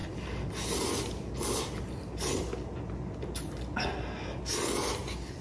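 A man slurping instant cup ramen noodles, about four hissing slurps roughly a second apart, the loudest about four and a half seconds in.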